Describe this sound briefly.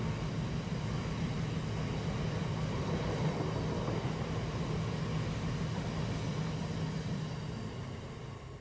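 Freight train of red box wagons passing at speed.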